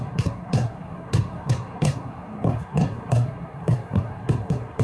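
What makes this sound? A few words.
puzzle pieces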